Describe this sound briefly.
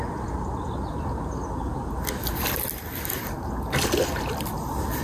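Baitcasting reel being cranked to bring in a hooked fish, with water sloshing as the fish is drawn in, over a steady low rumble.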